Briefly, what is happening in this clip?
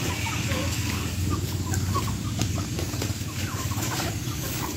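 Chickens clucking as they forage among dry leaves.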